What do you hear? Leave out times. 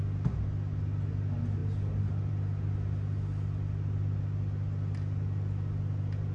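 Steady low hum.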